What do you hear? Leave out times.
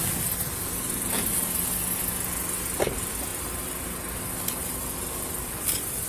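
A car engine running, heard through a body-worn camera microphone with steady hiss and rustling, and a few short knocks as the wearer gets out of the car and walks.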